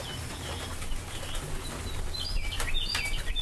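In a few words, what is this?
bird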